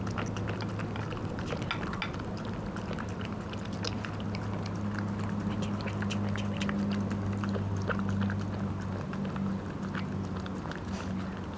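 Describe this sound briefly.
A long-haired white cat lapping chicken-steak juice from a small dish: a quick, continuous run of small wet licking clicks, with a low steady hum underneath.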